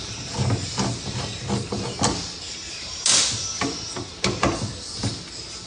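Hand screwdriver backing out the small screws of a motorcycle carburetor's diaphragm top cap: faint scraping and ticking, with one sharp click about three seconds in.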